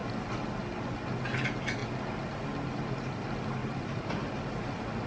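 Steady low background hum in a quiet room, with a faint short sound about one and a half seconds in.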